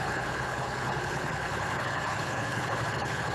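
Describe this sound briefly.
Skoda 706RT six-cylinder diesel of a 1977 Jelcz 272MEX city bus running, heard from inside the cabin near the front, its note shifting a few times with engine speed.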